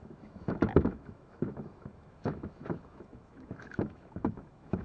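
Irregular knocks and clunks as a kayak's pedal drive is handled and fitted into its well in the hull, about eight of them, the loudest about a second in.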